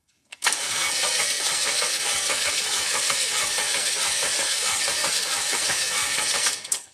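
Mercedes-Benz M274 2.0-litre four-cylinder petrol engine being cranked on the starter for about six seconds without starting, stopping near the end. Its cranking cadence is uneven because cylinder 1 has no compression.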